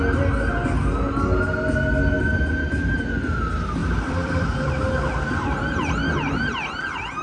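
Emergency vehicle siren in street traffic. It starts as a slow rising-and-falling wail, then switches about four and a half seconds in to a fast yelp of quick up-and-down sweeps, over a low rumble of traffic.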